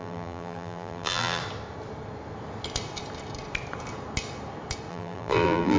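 Cookware being handled: a single sharp knock about a second in as the stirring spoon is put aside, a few light clicks, then a glass pan lid with a metal rim set down on the frying pan with a clatter near the end.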